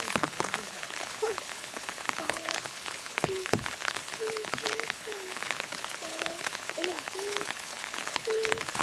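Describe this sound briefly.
Rain pattering on forest leaves.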